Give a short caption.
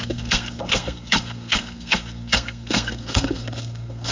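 Hammer blows.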